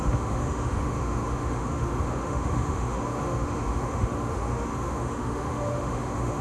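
Refrigeration condensing unit running steadily: the newly replaced compressor humming under steady fan and air noise while refrigerant is charged into the system.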